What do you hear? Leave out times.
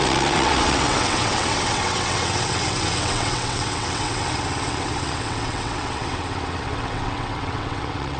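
Wood-Mizer LT15 bandsaw mill's engine running steadily at speed while sawing pine.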